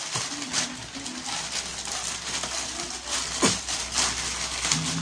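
Plastic courier mailer bag rustling and crinkling as it is pulled and torn open by hand, with one sharp crackle about two-thirds of the way through.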